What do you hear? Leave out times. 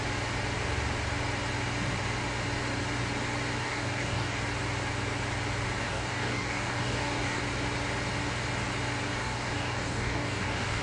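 Steady white and pink noise hiss with a constant low hum underneath, unchanging throughout.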